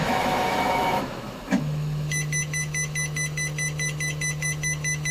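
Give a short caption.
Prusa Core One 3D printer printing, its fans and motors running.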